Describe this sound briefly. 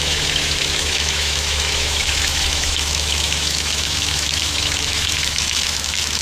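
Water from a fountain's spout splashing into its basin: a steady hiss with fine crackle over a low hum.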